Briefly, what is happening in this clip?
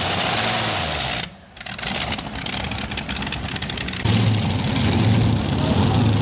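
Modified pulling tractors' multi-engine powerplants at full noise.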